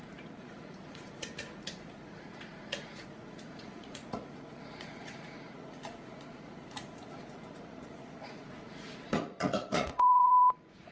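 A metal spoon scrapes and taps as soft cooked tomatoes are scraped out of a non-stick frying pan into a glass blender jar. Near the end the pan knocks and clatters down into a steel sink, followed by a loud steady beep lasting about half a second.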